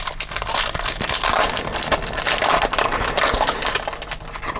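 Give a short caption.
Foil booster pack being torn open and crinkled by hand: a dense crackling rustle.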